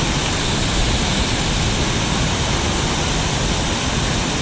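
Loud, steady rush of river water pouring through the dam's open floodgates, an even noise with no break.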